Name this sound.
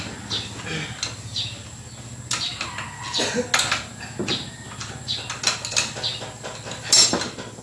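wrench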